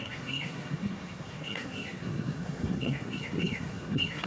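Birds chirping in short, repeated calls over a steady low background rumble, with a sharp click about one and a half seconds in and another near the end.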